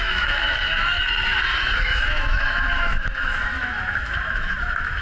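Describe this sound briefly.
A dense crowd of spectators cheering, shouting and clapping, many voices at once.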